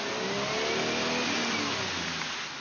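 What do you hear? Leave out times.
Nissan Patrol 4WD bogged in deep mud and water, its engine revving hard in two long surges while the wheels churn and splash the water.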